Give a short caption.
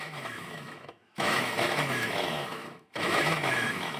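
Electric food chopper pulsed in short runs, grinding a cooked chicken and lentil mixture: a click, a softer run.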